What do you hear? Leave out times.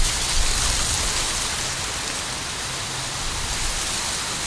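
Wind gusting through a field of dry standing corn, the brittle stalks and leaves rustling.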